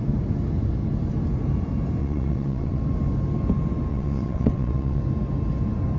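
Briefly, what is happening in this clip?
Cabin noise of an Airbus A330-900neo on final approach: a steady low rumble of airflow and Rolls-Royce Trent 7000 engines.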